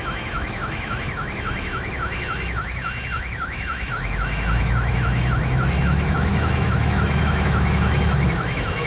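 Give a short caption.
Diesel engine of heavy earthmoving machinery running hard, with a reversing alarm warbling in a rapid, even repeat throughout.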